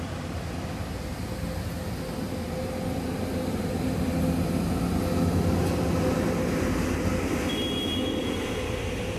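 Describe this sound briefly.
Traffic driving through a flooded road: a steady, loud wash of engine, tyre and water noise. Brief high squealing tones come and go several times.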